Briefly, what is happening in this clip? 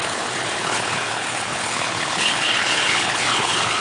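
GE ES43ACi diesel-electric locomotive running as it approaches with a freight train, a steady rumble mixed with surrounding traffic noise.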